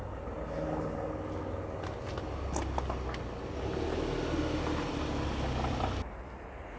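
Ford Transit Custom van's engine idling: a steady low hum with a few faint clicks. It drops away sharply about six seconds in, leaving a quieter background hum.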